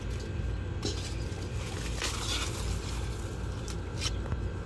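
Kitchenware clinking: three short sharp clinks, about one, two and four seconds in, the middle one the loudest, over a low steady hum.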